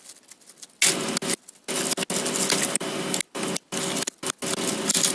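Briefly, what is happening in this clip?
Masking paper and masking tape crinkling, crackling and tearing in irregular bursts as they are pulled off a painted wheel arch.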